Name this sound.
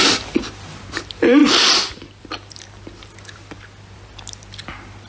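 laughter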